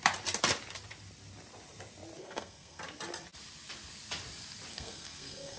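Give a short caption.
Chopped peppers and onion sizzling as they fry in oil in a nonstick frying pan.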